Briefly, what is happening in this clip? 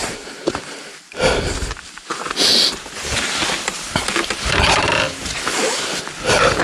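A person breathing hard and grunting with effort in irregular bursts, with scuffing footsteps on loose stones and knocks, while heaving a fallen, heavily loaded adventure motorcycle back upright.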